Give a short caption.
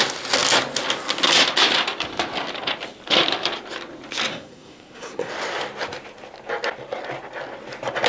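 Packaging being opened: a blade slitting the seal on a retail box, cardboard boxes slid apart and handled, and plastic wrapping crinkled and torn off, with scattered clicks and knocks.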